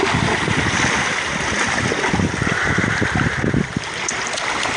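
Steady outdoor background noise with wind buffeting the phone's microphone, and a few small sharp clicks near the end.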